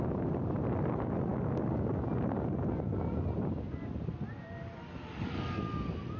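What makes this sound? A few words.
wind noise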